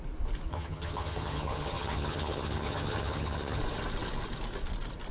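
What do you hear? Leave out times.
Sewing machine stitching elastic into a folded fabric waistband.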